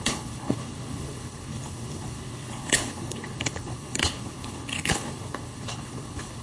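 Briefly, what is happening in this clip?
Knife blade carving a block of hardwood, each stroke slicing off a shaving with a short, crisp cutting sound.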